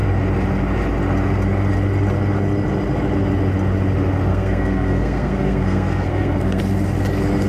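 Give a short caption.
Riding lawn mower engine running steadily at working speed.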